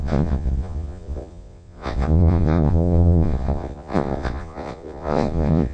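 Wind rumbling on the microphone, with a few sharp knocks and thumps from the landing net and the netted fluke shifting on the boat's deck.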